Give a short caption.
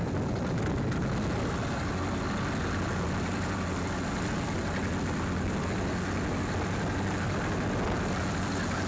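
Towing motorboat's engine running steadily at speed.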